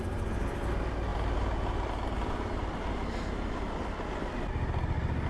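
Motorcycle riding along a city street, heard from the bike itself: a steady low engine rumble under rushing wind and road noise, the low rumble growing a little stronger near the end.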